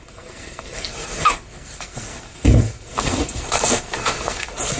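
Hands slapping and patting a wooden floor and cabinet door: a heavy thump near the middle, then a run of lighter, irregular knocks and pats. A brief high squeak comes just before the thump.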